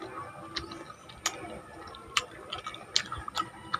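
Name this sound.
chewing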